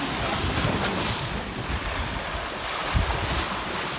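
Sea waves washing on a shore, with wind buffeting the microphone in gusts. A brief thump about three seconds in.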